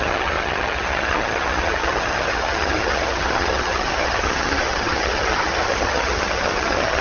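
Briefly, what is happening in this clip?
Small waterfall: stream water rushing and splashing steadily over a low rock ledge.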